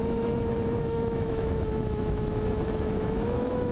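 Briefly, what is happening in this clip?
Blackout Mini Spider Hex hexacopter's six brushless motors (Cobra 2204 1960kv, 5x3 props) whining steadily in flight, heard close from the onboard camera, with small rises and dips in pitch as the throttle moves.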